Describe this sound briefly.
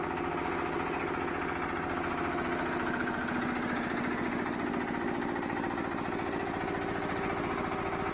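Yanmar TF155 single-cylinder diesel engine running steadily, belt-driving a Puma 10 HP piston air compressor pump during a test run to pressurise its tank.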